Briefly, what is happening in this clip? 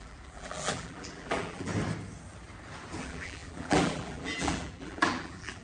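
Handling noise around a rooftop tent: rustling and scattered knocks as a man reaches into it and moves around it.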